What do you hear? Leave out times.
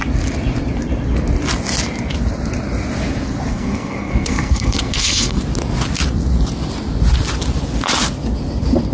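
Footsteps and small clicks of a handheld phone being carried around a parked car.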